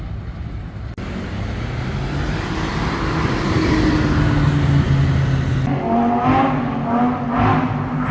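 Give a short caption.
Sports car engines in a run of edited clips: first a red Ferrari's engine loud at close range.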